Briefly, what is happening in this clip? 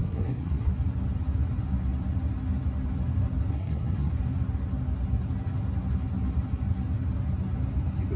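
Steady low rumble with a faint even hum, the constant background drone of machinery or ventilation, with a couple of faint clicks.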